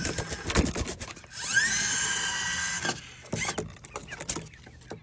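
A small electric motor whines steadily for about a second and a half, rising in pitch as it starts. Scattered knocks and clicks come before and after it.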